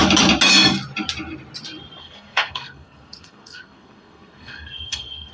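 Metal spatula scraping and clinking in a pan where dried red chilies and whole cumin fry in oil: a noisy scrape in the first second, then a few light clicks and one sharper clink.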